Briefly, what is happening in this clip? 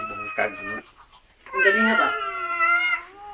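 Domestic cats meowing over and over.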